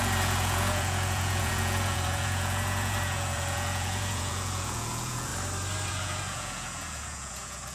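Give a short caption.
New Holland TS90 tractor's diesel engine running under load as the tractor pushes earth with its front blade.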